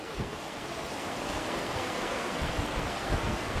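Steady rush of surf and wind, slowly swelling, with a few brief low buffets of wind on the microphone.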